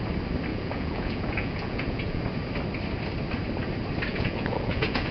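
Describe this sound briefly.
Staffordshire bull terrier puppies eating together from one plastic bowl: steady chewing and lapping, with many small irregular clicks and taps of teeth and muzzles on the bowl.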